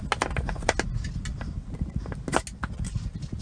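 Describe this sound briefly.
Handling rumble from a handheld camera, with scattered light knocks and clicks and a few short scraping bursts.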